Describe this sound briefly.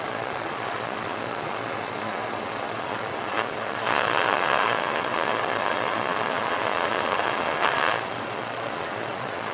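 A GTT glassworking torch burning a small, tight flame, heard as a steady rushing hiss.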